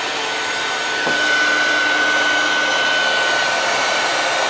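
Embossing heat tool running: a steady rush of blown air with a steady high whine, heating silver embossing powder on stamped cardstock until it melts. It gets a little louder about a second in.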